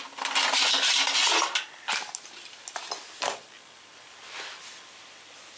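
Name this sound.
gas mask canister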